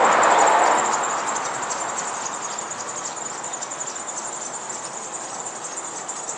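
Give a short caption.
A steady, high-pitched, rapidly pulsing insect trill, cricket-like, runs throughout.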